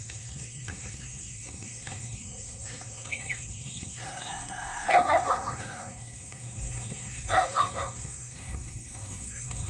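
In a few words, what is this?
rooster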